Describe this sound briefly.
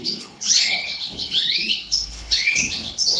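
Domestic canary chirping.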